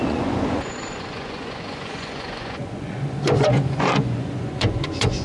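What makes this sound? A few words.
payphone keypad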